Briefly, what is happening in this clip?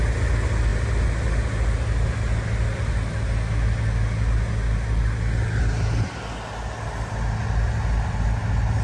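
Heavy-haul Scania 650S truck and its multi-axle blade trailer rolling slowly past: a steady, low diesel engine note with tyre and running-gear noise.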